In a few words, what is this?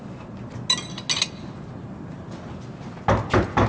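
door lock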